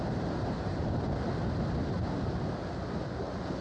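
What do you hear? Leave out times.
Wind buffeting the microphone over waves lapping the shore.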